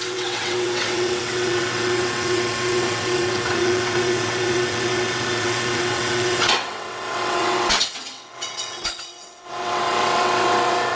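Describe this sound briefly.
Hydraulic ironworker switched on, its motor and pump running with a steady hum.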